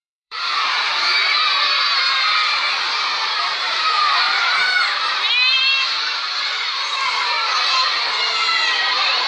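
A large crowd of schoolchildren all shouting and chattering at once: a loud, continuous din of many high voices. About five and a half seconds in, one shrill voice rises in pitch above the rest.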